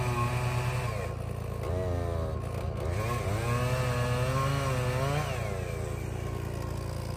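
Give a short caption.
Two-stroke Stihl chainsaw running hard while cutting firewood logs.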